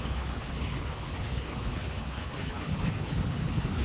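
Steady rushing noise with a low rumble from a large pedestal shop fan running.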